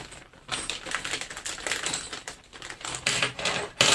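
Thin clear plastic bag being opened and handled: irregular crinkling and rustling with small clicks, loudest about three and a half seconds in.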